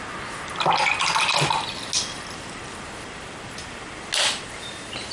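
A short run of small clinks and taps from watercolour painting tools being handled, then one sharp, loud click near the end.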